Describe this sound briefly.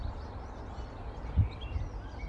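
Small garden birds chirping and twittering in many short calls over a steady background hum, with a few low thumps now and then.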